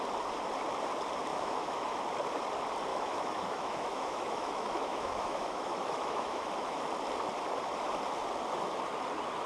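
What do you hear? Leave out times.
Shallow stream rushing over rocks in riffles, a steady even water noise.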